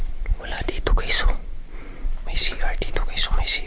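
A person whispering in two breathy stretches, one about half a second in and another from about two and a half seconds to near the end.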